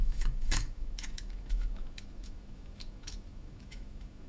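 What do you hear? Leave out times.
Scattered small clicks and scrapes of hand tools and loose plastic parts as a Voopoo Drag vape mod is taken apart.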